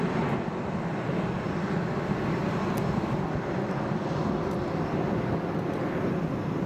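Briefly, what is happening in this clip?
Twin-engine jet airliner climbing out just after take-off, its engines making a steady, loud rumble.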